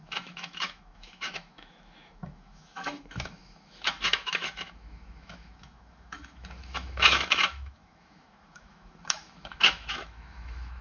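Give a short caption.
Eastwood hand-lever metal shrinker working a sheet-steel patch panel: irregular sharp metallic clicks and clacks as the jaws bite the flange and the panel is shifted along, in small steps that gradually curve it.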